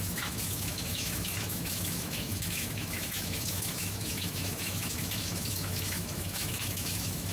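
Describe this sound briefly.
Rain falling steadily, with many separate drops heard close by as irregular ticks, over a low steady hum.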